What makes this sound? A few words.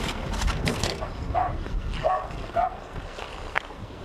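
dog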